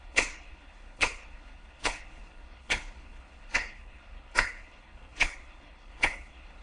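Mouth smacks from exaggerated, wide-open chewing: about ten sharp, evenly spaced clicks, a little under one a second, one per chew.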